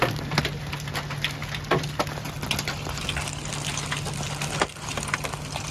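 Hailstones and rain striking the vehicle: irregular sharp taps and cracks, several a second, over a steady hiss of rain.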